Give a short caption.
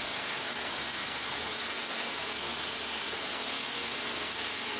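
Twin-shaft concrete mixer running, its two paddle shafts turning and churning material in the trough: a loud, steady, even machine noise.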